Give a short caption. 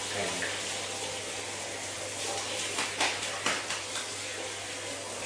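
Water running steadily as a dog is bathed.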